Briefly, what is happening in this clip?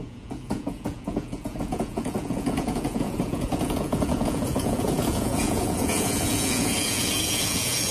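Sydney double-deck electric suburban train running past the platform.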